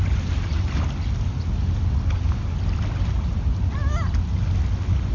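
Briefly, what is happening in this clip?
Lakeshore ambience: a steady low rumble, with small waves lapping at a pebble beach.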